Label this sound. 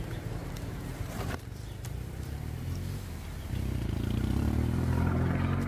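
vehicle engine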